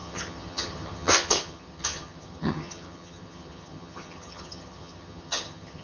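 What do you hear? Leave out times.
Close-miked eating mouth sounds: a scatter of short wet lip smacks and chewing clicks.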